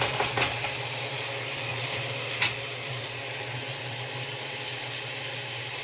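Chicken pieces sizzling as they fry in a nonstick skillet, a steady hiss over a low hum. A spatula scrapes and knocks against the pan several times about half a second to half a second in, with one more knock about two and a half seconds in.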